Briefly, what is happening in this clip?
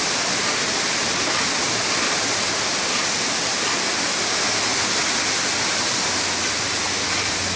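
Strong storm wind rushing through the leaves of trees and palms: a steady high hiss of thrashing foliage that swells slightly and eases.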